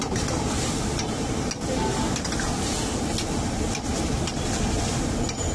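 A long metal ladle stirs and scrapes thick gravy in a steel wok, with sharp clinks of metal on metal every half second to a second. Under it runs a steady rushing noise and the sizzle of oil frying in the next wok.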